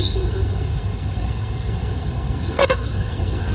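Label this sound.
songbird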